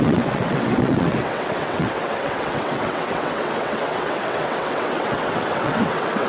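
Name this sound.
wind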